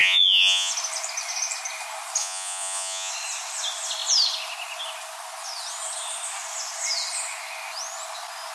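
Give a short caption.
Green-winged saltator singing.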